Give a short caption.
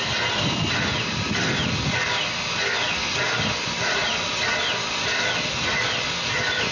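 Steam locomotive Everett Railroad No. 11 standing with steam hissing.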